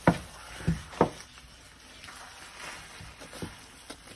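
Wooden spatula stirring thick semolina halwa in a frying pan, knocking against the pan: three sharp taps in the first second or so, then a few fainter ones near the end.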